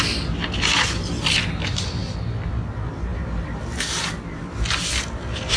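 Paper and cardboard rustling as a sheet of paper is pulled from an opened cardboard shipping box by a gloved hand, in short crinkling bursts, loudest near the end.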